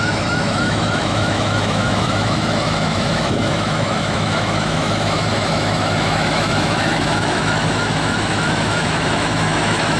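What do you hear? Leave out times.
Bhusa-making machine (a straw chopper for wheat straw) running steadily with a dense mechanical whir over an engine drone.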